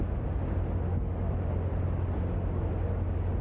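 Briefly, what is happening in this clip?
Boat engine running with a steady low drone, mixed with wind noise on the microphone.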